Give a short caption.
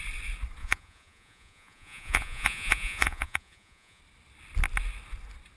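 BMX bike ridden through a line of dirt jumps.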